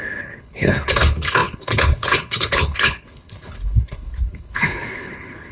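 A quick run of irregular clicks and rattles lasting about two seconds, followed by a few soft low thumps.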